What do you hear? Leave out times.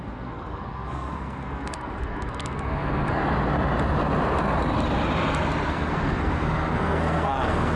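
Road traffic passing close by.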